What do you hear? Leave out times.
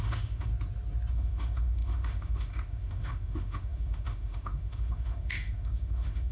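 Close-up chewing and biting of cooked green beans eaten by hand: irregular small wet clicks and crunches.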